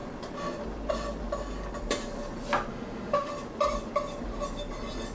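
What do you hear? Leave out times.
A stainless steel pot clinking as thick macaroni-and-cheese mixture is tipped out of it into a baking dish: irregular short metallic clinks, each ringing briefly, over a faint steady hiss.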